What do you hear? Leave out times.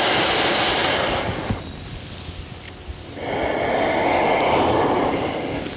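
A woman's deep breaths during a yoga pose, heard close up.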